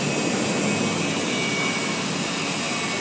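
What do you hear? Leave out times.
Steady, loud hissing noise of workshop machinery in a locomotive repair shop, with a faint high whine running over it.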